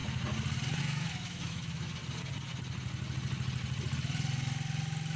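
Small motorcycle engine idling steadily, with a brief slight rise about half a second in.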